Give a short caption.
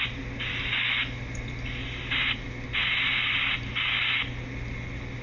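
Chopped pink noise from a phone app.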